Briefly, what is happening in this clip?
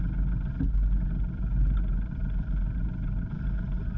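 A sailboat's inboard engine running steadily under way.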